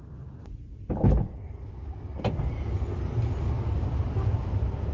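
A single heavy thump about a second in, then a sharper click about a second later. After that comes a steady low outdoor rumble with a faint hiss.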